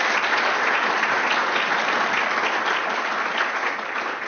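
Audience applauding: many hands clapping together in a dense, steady patter that begins to fade near the end.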